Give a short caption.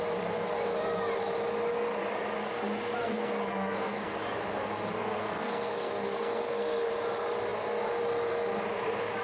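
Bissell vacuum cleaner running with a steady motor whine.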